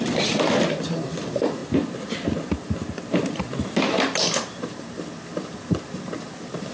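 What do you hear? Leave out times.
Handling noises from a refrigerant identifier and its hard plastic case as it is unpacked: scattered plastic knocks, clicks and wrapper rustling.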